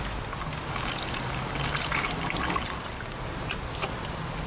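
Engine coolant being poured from a plastic jug into the jet ski's coolant reservoir, with light scattered clicks and one sharp click near the end.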